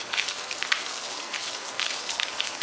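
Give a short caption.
Steady rain falling on a garden patio, a continuous hiss with many separate drops ticking close by.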